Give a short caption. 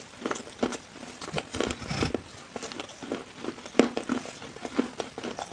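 Pieces of unglazed clay pot being bitten and chewed: a steady run of sharp, crackly crunches.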